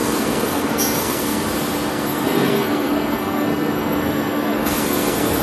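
Giant pot of dolma cooking over a gas burner, heard as a loud, steady rushing noise with a low hum underneath.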